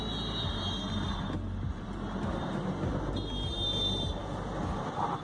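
Steady motor-vehicle noise, a low rumble with a noisy haze, with two brief high-pitched tones about three seconds apart.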